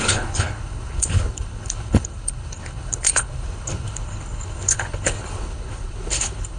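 Scattered light metallic clicks and jingles from several poodles moving about close by, the loudest a quick cluster a little over two and a half seconds in.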